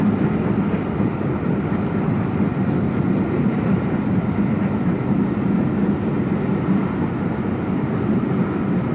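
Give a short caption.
GWR City-class 4-4-0 steam locomotive City of Truro passing at speed with a train.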